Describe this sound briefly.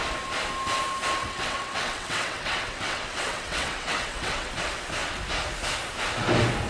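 SY-class 2-8-2 steam locomotive hauling a train.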